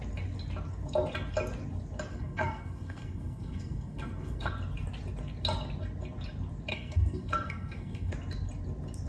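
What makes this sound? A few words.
cat lapping water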